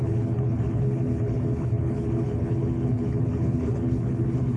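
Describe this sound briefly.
Cabin sound of an ATR 72 turboprop taxiing on the runway after landing: a steady low drone of the engines and propellers at low power, with a constant hum and steady higher tones that neither rise nor fall.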